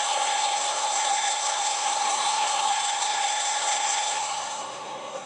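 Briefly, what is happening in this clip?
Small electric motor and gearing of a wooden automaton in a display case running with a steady whine, starting just after two sharp clicks.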